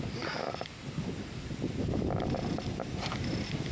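Wind rumbling on the microphone, with a few faint knocks.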